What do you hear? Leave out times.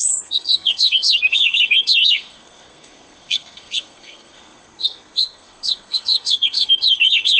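Male house finch singing.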